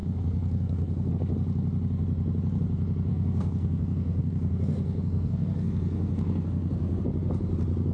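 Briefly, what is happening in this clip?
Honda NC750X's parallel-twin engine idling steadily, heard close up.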